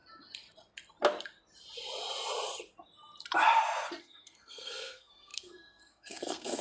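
Close-miked wet eating sounds of a person eating saucy curry and biryani by hand: lip smacking, slurping and sucking in several short bursts, with a few sharp mouth clicks.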